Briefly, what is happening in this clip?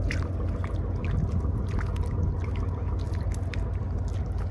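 Steady low drone of a distant boat engine.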